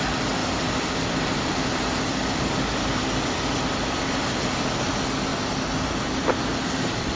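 Steady vehicle rumble under a constant low hum, with one brief short chirp about six and a half seconds in.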